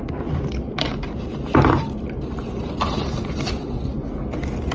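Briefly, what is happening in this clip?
Scattered taps and scrapes of long acrylic nails and a spoon on plastic cornstarch tubs, with crunching of cornstarch being eaten from the spoon.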